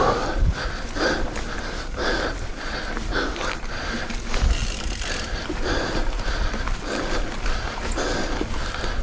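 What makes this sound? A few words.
heavy breathing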